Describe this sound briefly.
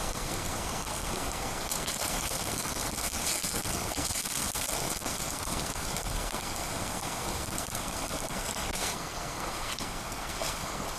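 Open wood fire crackling.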